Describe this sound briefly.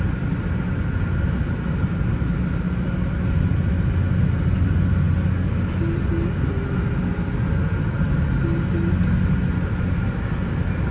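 A train's steady, continuous rumble with a constant low hum and a thin steady tone above it.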